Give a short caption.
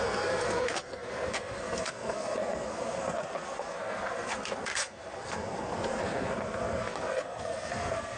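Skateboard wheels rolling on a concrete skatepark surface, broken by sharp clacks and knocks of the board on the concrete and ledges during tricks.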